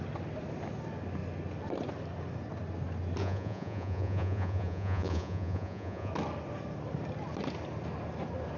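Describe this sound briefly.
Tennis rally.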